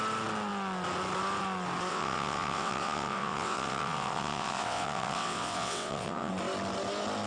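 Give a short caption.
Geo car engine run flat out while swallowing coins and gravel fed into its intake. It holds a steady high rev.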